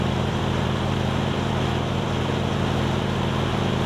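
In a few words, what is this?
riding mower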